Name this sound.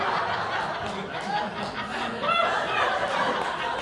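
audience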